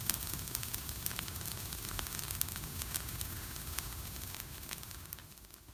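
A burning heap of cut thistles crackling, with many sharp pops over a steady rush of flame; it cuts off suddenly near the end.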